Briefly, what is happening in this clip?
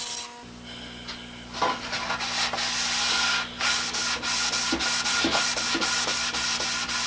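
A cloth rag rubbing back and forth along a wooden quilt rack, buffing in paste wax.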